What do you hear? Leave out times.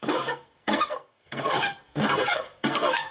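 Hand file rasping back and forth across a small, soft zinc ball-bearing housing held in a vise, filing a curve into its side.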